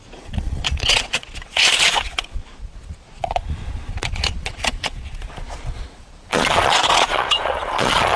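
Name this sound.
shotgun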